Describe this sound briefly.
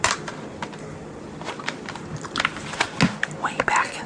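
Soft whispering broken by wet mouth clicks and smacks.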